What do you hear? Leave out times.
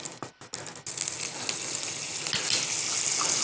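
Butter and button mushrooms sizzling in a hot frying pan as the added butter melts. A few light clicks come first.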